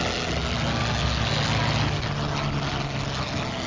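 Single-engine propeller plane's piston engine running as it makes a low pass, with a steady low drone under a rushing noise that is loudest around the middle.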